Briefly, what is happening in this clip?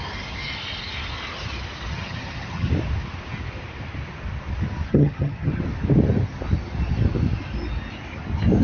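City street traffic: car engines running as a slow queue of cars creeps past.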